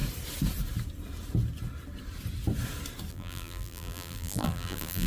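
Handling noise from hand-threading a braided stainless toilet supply line's coupling nut onto the fill valve under the tank, with a few light, scattered knocks and scrapes.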